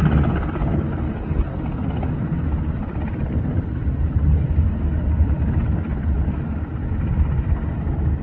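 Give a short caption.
UH-60 Black Hawk helicopter flying past with a slung load.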